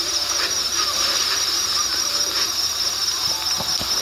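Steady, high-pitched chorus of crickets chirping.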